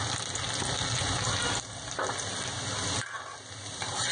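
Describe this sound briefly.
Chopped ginger and garlic sizzling in hot oil in a kadhai, stirred with a steel ladle.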